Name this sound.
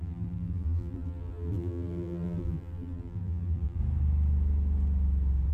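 car exhaust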